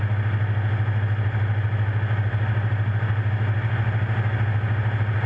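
Diamond DA40's single piston engine and propeller droning steadily in flight, heard inside the cockpit: a steady low drone with a fast, even pulse.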